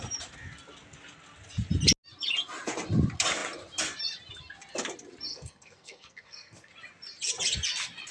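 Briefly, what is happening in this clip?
Small cage birds fluttering and beating their wings inside a wire cage as a hand reaches in to catch them, in irregular bursts with knocks and rattles of the wire, and a few short chirps.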